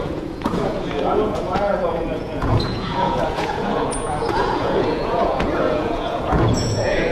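Basketball bouncing on a hardwood gym floor in a few sharp, separate bounces, echoing in the hall, over the chatter of people's voices, with a couple of brief high squeaks.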